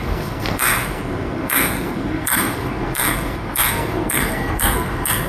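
A celluloid ping-pong ball bouncing on a tile floor as two cats bat it back and forth: about ten sharp pings, about a second apart at first and coming faster towards the end.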